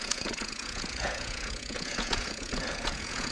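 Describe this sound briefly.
Mountain bike riding over dirt and rock singletrack: a continuous rumble of tyres on the trail with the bike's chain and frame rattling, and scattered sharp knocks as it hits rocks.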